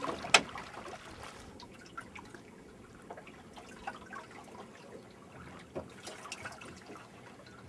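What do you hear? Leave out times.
Water trickling and lapping along the hull of a small wooden sailboat moving slowly through the water in a dying breeze.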